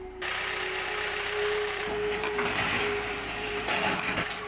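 Caterpillar 320 GC hydraulic excavator running, with a steady high tone, clattering, and a few sharp knocks from the working arm and bucket about four seconds in.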